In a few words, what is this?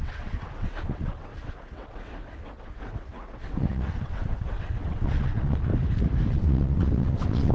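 wind noise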